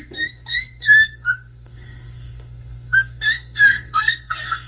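Baby babbling a high-pitched string of repeated "ta-ta-ta" syllables, in two quick runs with a pause of about a second and a half between them.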